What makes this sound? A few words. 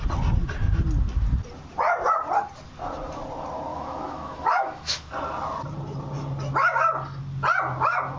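dog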